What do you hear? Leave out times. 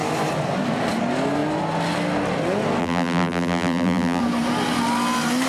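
Several banger-racing cars' engines revving together, their pitches rising and falling over one another, with a couple of faint knocks of car bodies hitting.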